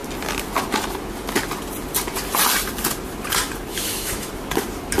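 Plastic blister and cardboard backing of a Hot Wheels car pack being handled and pulled open: irregular crinkles and clicks, loudest a little past halfway.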